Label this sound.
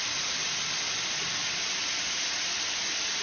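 steam locomotive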